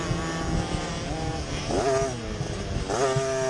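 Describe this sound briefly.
Motocross bike engine heard from on the bike, revving up through the gears and dropping back over and over as it races across rough dirt.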